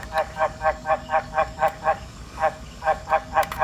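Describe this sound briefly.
A frog calling.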